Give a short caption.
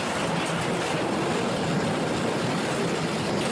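Freight trains passing close by: container and car-carrier wagons rolling steadily on the rails, with an electric locomotive going past.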